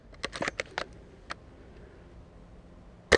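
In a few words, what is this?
airsoft rifle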